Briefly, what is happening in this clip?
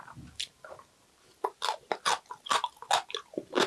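Wet, rapid clicking chewing of chewy jjolmyeon noodles.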